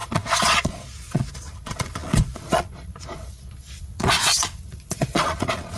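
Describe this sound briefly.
Handling noise from a Sony Discman D-J50 portable CD player being held and turned over in the hands: fingers rubbing and scraping on its case.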